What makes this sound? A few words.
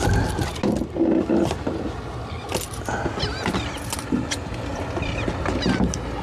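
fish handling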